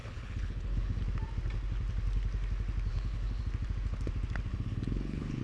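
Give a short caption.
Motorcycle engine running at low revs.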